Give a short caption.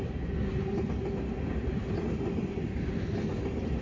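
Freight train of railroad tank cars rolling past close by: a steady loud rumble with the clatter of steel wheels over the rail, and a steady tone running through it.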